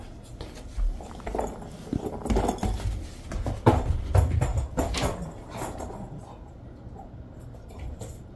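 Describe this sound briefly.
A Jindo mix dog moving about with a small ball in its mouth.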